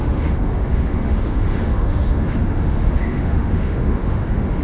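Wind buffeting the microphone, a steady low rumble that flickers in strength.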